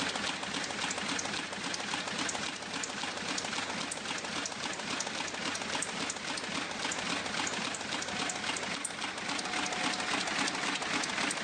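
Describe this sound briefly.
Web offset printing press and web stacker running at production speed: a loud, steady mechanical din with a dense, rapid clicking over it as the cut sheets are fed out in an overlapping stream.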